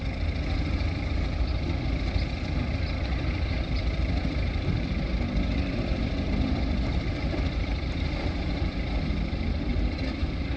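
Diesel engine of a Mitsubishi Fuso ten-wheel dump truck running steadily.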